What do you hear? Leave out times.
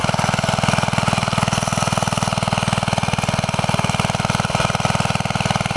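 The engine of a 1949 Bready walk-behind tractor running steadily under load as it pulls a disc harrow through the soil.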